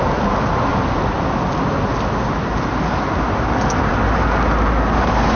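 Steady background noise with a few faint clicks; a low rumble builds over the last two seconds.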